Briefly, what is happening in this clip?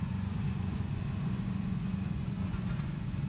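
1984 Ford F700 grain truck's gasoline engine running steadily as the truck drives off and comes back around, a constant low engine hum.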